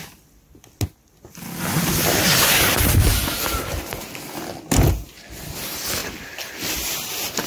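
Handling noise and shuffling, then a single loud thunk about four and a half seconds in, the sound of the Citroën 2CV's door being shut, with footsteps on gravel after. A sharp click comes about half a second in.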